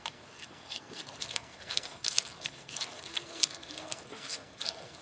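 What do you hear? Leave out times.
Small trowel spreading and scraping wet mud plaster over a stick-lattice roof: irregular soft scrapes, pats and clicks.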